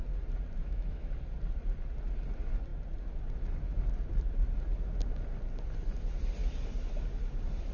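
Steady rumble of a vehicle driving along a road, with wind buffeting the microphone.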